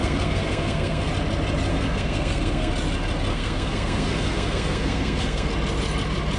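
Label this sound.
freight train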